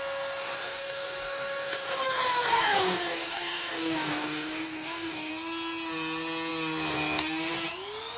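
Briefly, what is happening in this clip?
Dremel rotary tool whining at high speed.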